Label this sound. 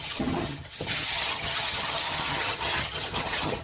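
aluminium foil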